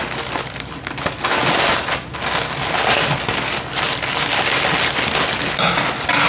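Plastic mailer bag crinkling and rustling as it is cut open with scissors and pulled apart by hand, with two sharp, louder crackles near the end.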